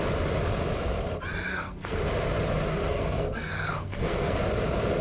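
A man blowing hard on a wood fire to make it catch: three long blows, each followed by a quick gasping breath in.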